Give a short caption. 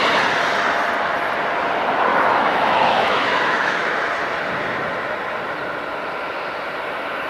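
Jet airliner engines.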